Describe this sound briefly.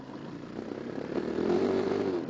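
Car engine accelerating under way, its revs climbing and dropping back several times as through gear changes, over steady road noise.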